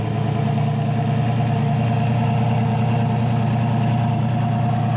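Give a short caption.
Lamborghini Murciélago's 6.2-litre V12 settling from a rev into a steady idle.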